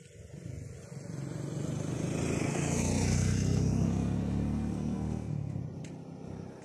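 Motorcycle riding past, its engine growing louder to a peak about two and a half seconds in and then fading away.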